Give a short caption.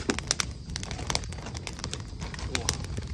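Crackling wood fire: irregular snaps and pops of burning logs over a low steady rumble.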